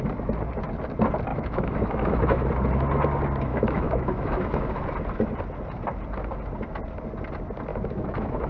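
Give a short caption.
Race car driven hard across a dirt course, heard from inside the cabin: a constant engine and road rumble under load.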